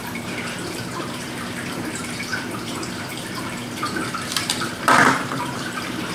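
Steady low room hum with a few faint ticks, then one sharp knock about five seconds in as a long-reach utility lighter is set down on a wooden tabletop.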